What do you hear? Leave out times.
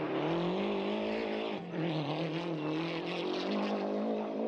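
Lancia Delta Integrale rally car's turbocharged four-cylinder engine revving hard at full attack, its pitch rising and falling again and again through gear changes.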